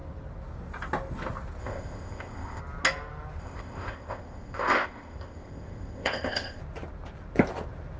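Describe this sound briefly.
Scattered metallic clinks and knocks of a floor jack and its steel handle being worked, with short ringing metal notes a few times.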